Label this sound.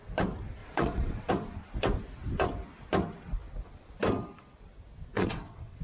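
wood block impacts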